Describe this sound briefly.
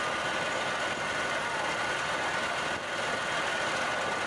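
Fire engine's motor running steadily, heard as a loud hissing hum with a few steady tones.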